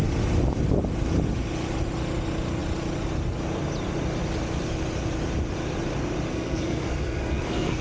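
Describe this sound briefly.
WMoto RT3 250 cc maxi scooter riding at a steady cruising speed: a continuous engine drone mixed with wind rushing over the microphone.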